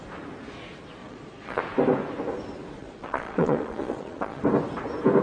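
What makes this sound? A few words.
gunfire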